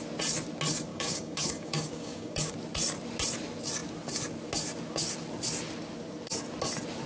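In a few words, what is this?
spatula scraping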